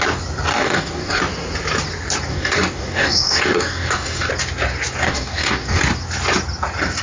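A dog crunching dry kibble, picked up piece by piece from a tiled floor. The crisp crunches and clicks come irregularly, two or three a second.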